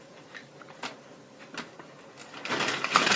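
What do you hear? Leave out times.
Jelly beans clicking and rustling as a hand rummages through them in a bag.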